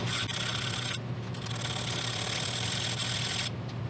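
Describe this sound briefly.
Hand file rasping back and forth across a steel texturing tool, sharpening its sawn grooves toward chisel-like points. Runs of quick strokes are broken by short pauses.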